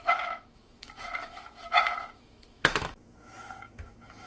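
Roasted almonds being stirred in a skillet with a utensil: repeated scrapes and rattles of the nuts sliding against the pan, which rings faintly, with a sharp knock on the pan about two and a half seconds in.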